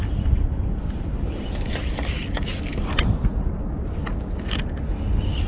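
Wind buffeting the microphone with a steady low rumble, with a few scattered light clicks from a spinning reel being handled as the crank handle is gripped.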